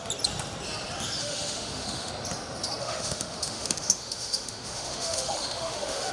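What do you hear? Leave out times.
Live sound of a youth basketball game in a gym: a basketball dribbled on a hardwood court, with the voices of players and spectators echoing in the hall.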